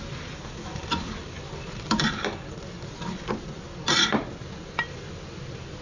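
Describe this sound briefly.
Vegetables stir-frying in a wok.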